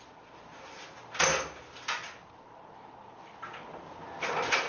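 Stepladder knocking and clunking as it is handled: a sharp knock about one and a half seconds in, a lighter one shortly after, and more clatter near the end.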